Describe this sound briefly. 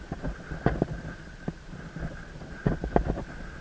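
Mountain bike rattling and clacking as it rides over a bumpy dirt singletrack, with irregular sharp knocks from the jolts over a low rumble of tyres on the ground. A faint steady high tone sits under it throughout.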